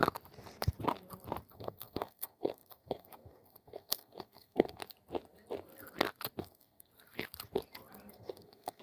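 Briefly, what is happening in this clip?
Close-up chewing of baked clay (mitti) and slate pencil pieces.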